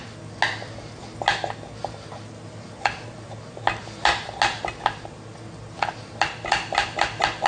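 Metal spoon scraping the skin off a ginger root, clicking against a plastic cutting board: a few scattered strokes, then a quick run of them near the end.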